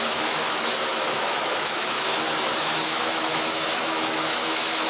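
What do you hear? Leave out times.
A vehicle engine idling steadily under a constant hiss of rain.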